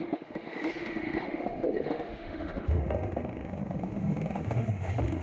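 Low rumble of jet aircraft passing over, coming in about three seconds in and holding.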